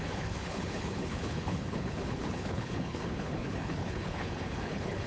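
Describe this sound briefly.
CSX freight train's covered hopper cars rolling past close by: the steady noise of steel wheels running over the rails, with no break or change in level.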